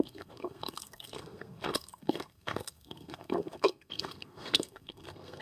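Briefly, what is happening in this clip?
Close-miked chewing of soft gummy candies: a steady run of sticky smacking mouth sounds made of many short, irregular clicks.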